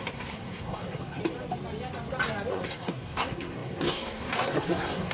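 Brown wrapping paper rustling and being folded around a portion of kupat tahu, with scattered light clicks and knocks of utensils on the counter. A short, loud rustle about four seconds in is the loudest sound.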